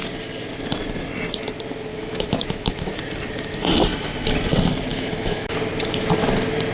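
Motorcycle rolling along a gravel track: the tyres crunch and pop over loose stones, giving irregular knocks, the loudest about halfway, over a faint steady engine hum.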